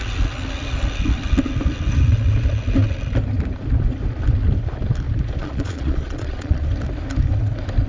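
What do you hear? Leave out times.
Wind buffeting the microphone of a camera riding along on a cyclocross bike at race speed, over the rattle of the bike on rough, dry ground.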